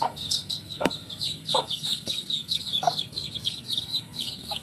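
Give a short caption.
Kampung chicks peeping without pause in a rapid, high chorus.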